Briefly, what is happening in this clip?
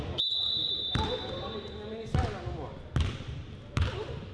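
Basketball bouncing on a hardwood court floor, a run of sharp knocks, with two brief high sneaker squeaks and players' voices in between.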